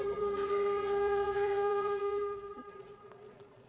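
Background film score: a wind instrument holds one long, steady note, which fades out about three seconds in.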